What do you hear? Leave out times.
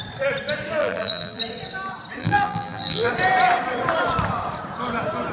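A basketball bouncing on a wooden gym court during play, with players' and spectators' voices throughout, echoing in the large hall.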